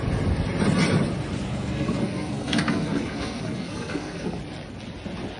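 Engine of a utility vehicle running as it drives along, a steady low rumble, with a couple of brief knocks.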